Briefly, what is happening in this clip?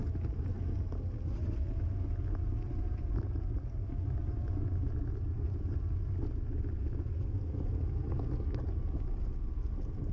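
Steady low rumble of wind buffeting and riding vibration on a mountain bike's action camera, with small rattles and ticks from tyres rolling over a gravel dirt track.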